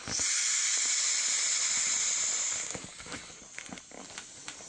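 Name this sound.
air valve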